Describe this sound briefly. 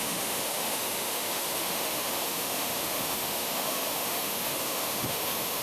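Steady rush of a waterfall swollen by days of rain, its whitewater pouring over rock as one even wash of noise.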